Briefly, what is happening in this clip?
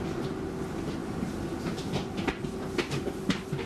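Interior of an X10 electric commuter train running slowly into a station: a steady low motor hum.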